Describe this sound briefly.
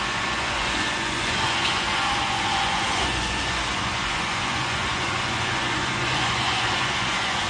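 iRobot Roomba 880 robot vacuum cleaning a hard tile floor, its vacuum and brush motors running with a steady hum and hiss.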